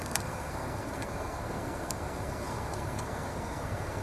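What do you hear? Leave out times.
A steady low rumble runs throughout. Faint crisp clicks of cats crunching dry cat food are scattered over it.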